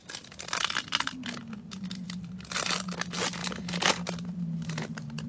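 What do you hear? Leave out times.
A foil Topps Chrome trading-card pack torn open by hand, the wrapper crinkling and crackling in irregular bursts.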